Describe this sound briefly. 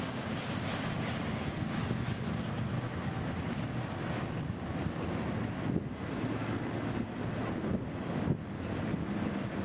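BNSF diesel locomotives pulling a double-stack intermodal train, with a steady engine drone under loud rolling noise.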